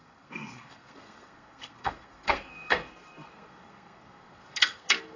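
Metal hand tools clinking and knocking: about five sharp metallic clinks in two groups, some of them ringing briefly, as tools are handled and set down.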